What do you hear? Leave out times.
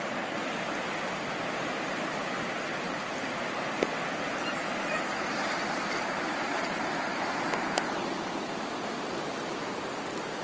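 Floodwater rushing over a submerged river weir: a steady rushing noise.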